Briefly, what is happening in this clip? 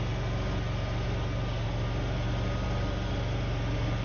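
Loncin 30 hp engine of a Krosh all-terrain vehicle running loudly and steadily at an even speed, without faltering.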